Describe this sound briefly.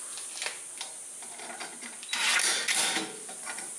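Metal guard and shield bracket being handled and bolted onto a bench grinder that is switched off: scattered light clicks.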